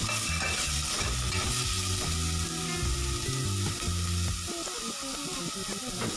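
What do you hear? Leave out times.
Diced carrots, green peppers and spring onion sizzling in hot oil in a stainless steel pot, with a metal turner stirring and scraping against the pot in sharp clicks.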